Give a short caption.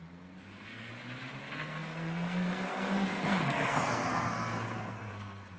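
Abarth Punto Evo's 1.4 turbo four-cylinder, breathing through an exhaust with the centre silencer removed and a homologated APE rear silencer, driving past.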